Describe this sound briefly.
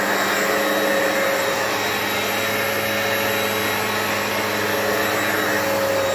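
Hoover Power Path upright carpet cleaner running steadily while cleaning carpet.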